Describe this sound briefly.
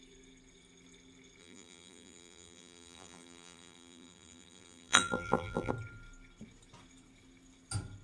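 Glassware clinking as a glass titration flask is handled under the burette.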